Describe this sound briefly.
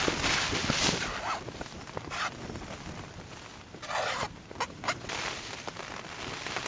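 Knife slicing and chopping garlic cloves on a thin plastic cutting board.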